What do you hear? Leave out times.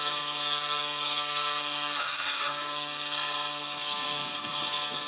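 Electric bench grinder switching on and running with a steady motor hum.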